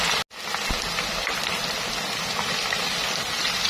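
Raw taro sticks deep-frying in hot oil over high heat, freshly added: a steady bubbling sizzle with small scattered pops. The sound drops out for a moment about half a second in.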